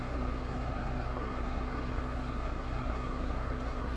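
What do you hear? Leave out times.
1961 Massey Ferguson 35 tractor engine running steadily under load while it drives a Rinieri BRM150 hedge trimmer's cutter bar through the hedge.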